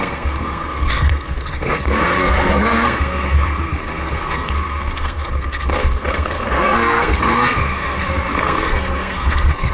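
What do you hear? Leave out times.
KTM 85cc two-stroke dirt bike engine under riding load, revving up in rising whines and dropping back again and again.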